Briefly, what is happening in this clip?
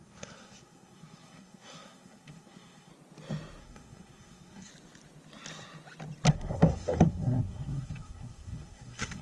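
Water lapping against a kayak hull.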